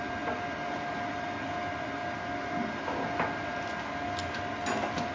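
Inverter plasma cutter switched on and idling, its cooling fan running with a steady whine. A few short clicks near the end.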